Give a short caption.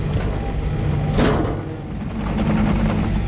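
Takeuchi TB125 mini excavator's diesel engine running under hydraulic load as the arm and thumb grab swing a heavy log and set it down. The engine note shifts a couple of times.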